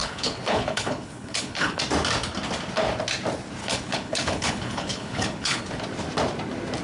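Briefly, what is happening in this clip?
Chihuahua–Maltese mix puppy crying in many short, repeated cries at being left alone: the separation anxiety that sets in as soon as its carer leaves the room.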